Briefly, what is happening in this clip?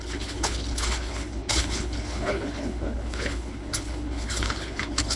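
Aluminum foil crinkling as hands fold and press it flat, in irregular crackles, over a steady low hum.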